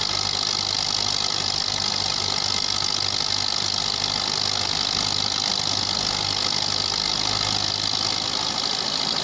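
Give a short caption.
Belarus 510 tractor's diesel engine running steadily under heavy load as it drives a grain thresher, with the thresher adding a steady high whirring hiss over the engine's low pulse.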